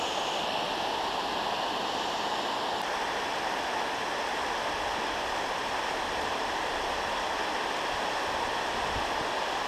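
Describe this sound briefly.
Water pouring over a low dam spillway: a steady, even rush of falling water.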